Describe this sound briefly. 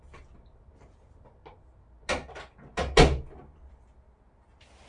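A bathroom door pushed shut.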